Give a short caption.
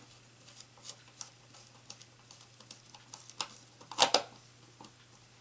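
Scattered small clicks and knocks of hand work at a contactor: a screwdriver at a terminal screw, wires handled and plastic parts and the screwdriver set down on a wooden bench.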